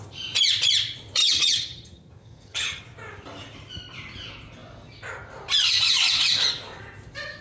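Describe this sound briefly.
Lutino Indian ringneck parakeet squawking.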